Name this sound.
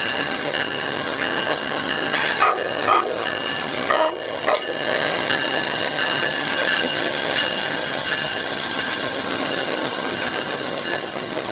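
passenger train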